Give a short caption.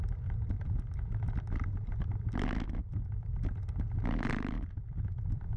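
Steady low rumble of bicycle tyres on a cobblestone road, shaking the handlebar-mounted action camera, with a few brief louder rushes of noise.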